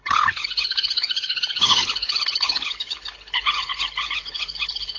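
Recorded calls of the cuốc biển, a rice-paddy waterbird, played as a trapping lure: a rapid high chattering of short notes, many a second, with louder calls about half a second and two seconds in.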